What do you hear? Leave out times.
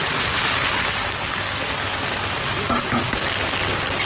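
Sliced onions dropped into hot mustard oil in a kadai.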